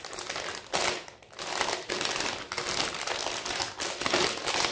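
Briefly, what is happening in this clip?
Plastic ice cream bar wrappers crinkling as they are handled and torn open.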